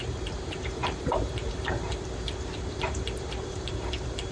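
A cat feeding at its bowl: faint quick clicks of its mouth at the bowl, about four a second, with one slightly louder click a little over a second in.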